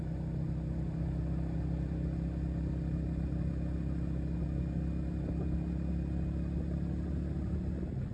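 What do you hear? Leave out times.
Motorcycle engine running steadily under throttle at road speed.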